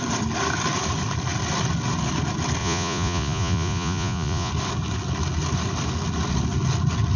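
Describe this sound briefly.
A thin clear plastic bag crinkling and rustling as it is pulled down over a potted stem cutting and gathered around the pot by hand. A steady low engine hum runs underneath.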